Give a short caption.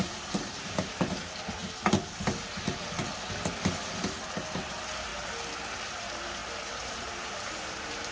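Cubed potatoes sizzling in soy sauce in a nonstick frying pan.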